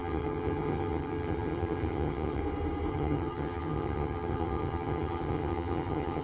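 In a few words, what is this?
diesel locomotive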